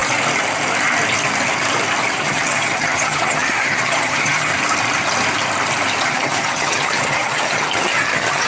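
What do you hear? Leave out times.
Water from a small homemade tabletop fountain falling steadily from its upper tier and splashing into the basin below.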